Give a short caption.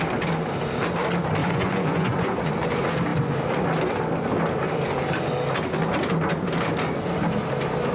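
Volvo crawler excavator's diesel engine running steadily under load.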